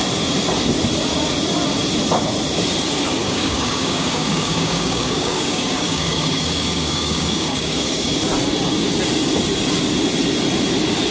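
Large vertical band saw running and ripping a thick timber beam lengthwise: a steady hissing cut with a constant high whine.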